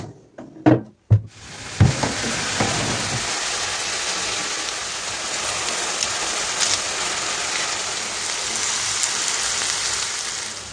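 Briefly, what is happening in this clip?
Sliced onions and green onions sizzling in oil in a frying pan on high heat, with sharp clacks of a utensil stirring them.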